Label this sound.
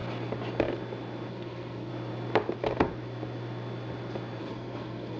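tablet handling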